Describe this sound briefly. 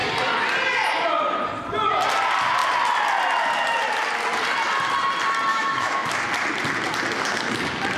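A basketball being dribbled on a hardwood gym floor during a youth game, amid a steady mix of spectators' and players' voices and shouts in the gym.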